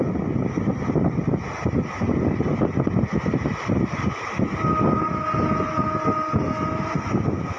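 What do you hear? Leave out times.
Express passenger train running at speed through a station, heard from the train: a steady rumble and rattle of wheels on track. A multi-tone train horn sounds two long blasts.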